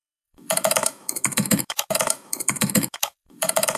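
Keyboard typing: several quick runs of keystrokes with short pauses between them, starting about half a second in.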